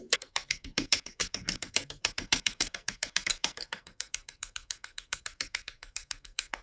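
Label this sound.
plastic parts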